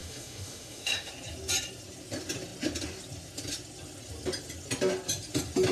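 Kitchen faucet running into a stainless steel sink, with a run of sharp clicks and crackly knocks over it that come thicker and louder near the end.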